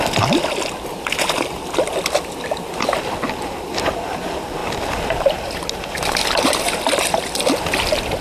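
Small rocky stream rushing and gurgling over stones, with irregular close knocks, clicks and rustles of clothing and gear as the wearer moves about on the rocks.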